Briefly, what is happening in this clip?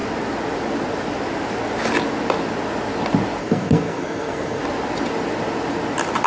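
Small paperboard cube box and plastic puzzle cube being handled.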